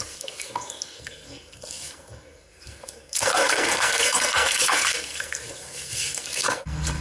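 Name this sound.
water splashing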